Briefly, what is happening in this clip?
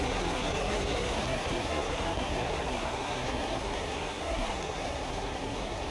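Steady rushing noise of surf and wind, with a heavy low rumble of wind on the microphone.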